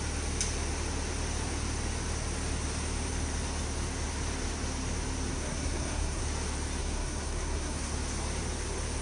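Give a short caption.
A machine engine running steadily at low speed.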